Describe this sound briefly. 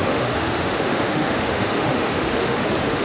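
Rough river water flowing in a steady rush.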